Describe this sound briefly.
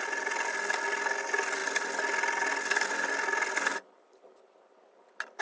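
A stainless-steel pocket-knife blade drawn back and forth across a whetstone in sharpening strokes, a steady rasping scrape.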